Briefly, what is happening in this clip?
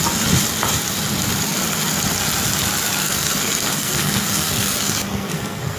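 Prawns in onion-tomato masala sizzling in oil in a nonstick kadai, stirred with a spatula that scrapes and taps the pan. The water the prawns gave off has cooked away, so they are now frying dry.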